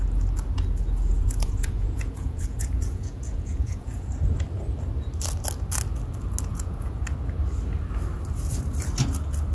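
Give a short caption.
A lop-eared rabbit chewing fresh leafy green stalks, crisp crunching clicks coming in quick runs, with a low steady rumble underneath.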